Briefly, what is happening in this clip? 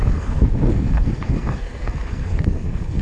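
Wind buffeting the microphone while an e-mountain bike rolls fast down a rough dirt singletrack, with a steady low rumble and frequent small knocks and rattles from the bike over stones.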